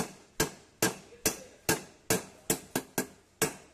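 Hammer blows on a drift driving the PTO bearing into a power tiller's gearbox housing: about ten sharp metallic strikes, two to three a second, as the bearing is seated.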